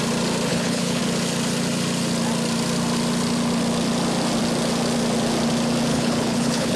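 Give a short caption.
Engine of a remote-controlled tracked lawn mower running steadily at an unchanging pitch while it mows tall grass and brush.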